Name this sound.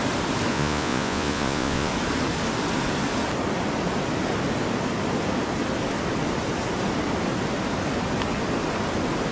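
river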